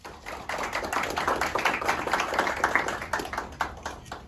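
A small audience applauding, the clapping growing fuller about half a second in and dying away near the end.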